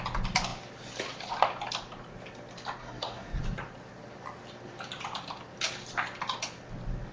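Irregular computer-keyboard typing and clicking, with a few dull low thumps.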